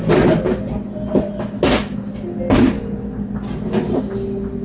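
Household items being handled out of sight: about five sharp knocks and clatters, like containers being moved around and set down on a hard surface or in a drawer.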